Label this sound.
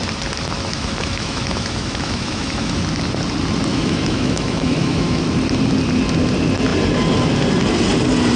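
rain and jet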